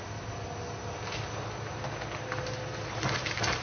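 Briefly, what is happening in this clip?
Hitachi EX200 excavator's diesel engine running steadily while the machine breaks through forest timber: wood cracks and splinters a couple of times.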